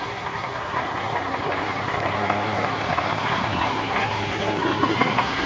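Coach bus diesel engine running as the bus pulls away, a steady low drone growing slightly louder.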